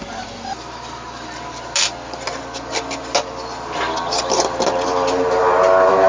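Sharp clicks and light knocks of a clear plastic trim-router base being handled and set down on a plywood jig plate. From about halfway a steady pitched sound with several tones swells and becomes the loudest thing, then drops off right at the end.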